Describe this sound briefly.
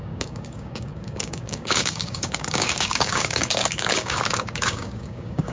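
Plastic wrapper of an LOL Surprise SOO Mini toy ball crinkling and tearing as it is peeled off by hand.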